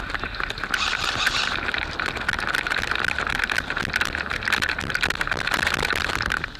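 Quick footsteps crunching on gravel and loose gear rattling as a player runs carrying a rifle, with a brief lull near the end before the rattle picks up again.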